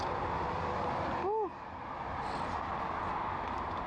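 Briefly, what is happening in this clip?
Steady traffic noise from a multi-lane highway below.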